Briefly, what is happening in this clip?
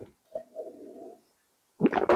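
A person chewing a mouthful of Vietnamese rice paper roll with fresh vegetables and meat.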